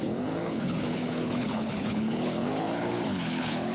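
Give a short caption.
ATV and side-by-side engines revving hard through mud, the pitch rising and falling again and again as the throttle is worked.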